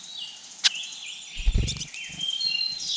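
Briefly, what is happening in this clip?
Small songbirds chirping and calling.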